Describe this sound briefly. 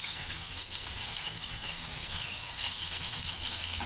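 Hot oil sizzling steadily in an aluminium pan as a tempering of mustard seeds, dal, dried red chilli and curry leaves fries, with light scraping of a wooden spatula stirring it.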